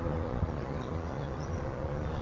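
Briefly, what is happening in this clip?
Small birds chirping in short high notes over a steady low drone, like an engine running at a distance.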